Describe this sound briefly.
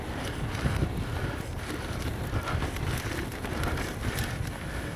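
Mountain bike rolling along a dirt trail: tyres rumbling over the dirt with frequent small rattles and clicks from the bike, and wind buffeting the microphone.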